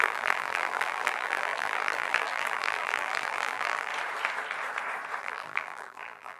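Audience applauding, a steady clatter of many hands clapping that dies away near the end.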